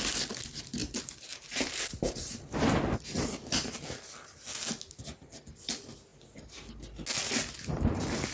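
Yellow packing tape being torn off a cardboard carton and the cardboard flaps pulled open, in irregular ripping and crinkling bursts, loudest just after the start and again near the end.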